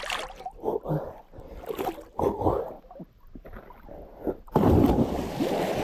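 A person swimming in lake water: irregular sloshing and splashing. A louder splash comes about four and a half seconds in.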